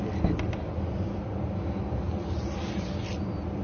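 Steady low background hum, with a brief rustle of faux fur being handled on the table about three seconds in.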